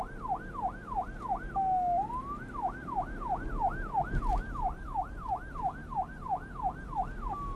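Police car siren wailing in a fast yelp, its pitch sweeping up and down about three times a second. Around two seconds in it breaks into a slow falling tone and a rising swoop before the yelp resumes, and it drops into a slow falling tone again at the very end.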